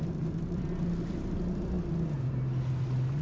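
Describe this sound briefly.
Bass boat's outboard motor running at speed, with wind and water rushing past the hull.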